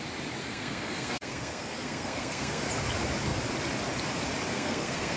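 Water rushing at the foot of Bomburu Ella waterfall: a steady noise with a low rumble that grows slightly stronger partway through. The sound drops out for an instant about a second in.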